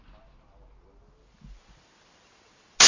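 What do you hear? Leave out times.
Five shotgun shots at wood pigeons.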